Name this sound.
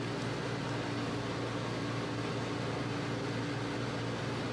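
room hum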